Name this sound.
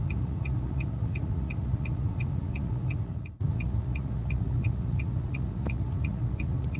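car indicator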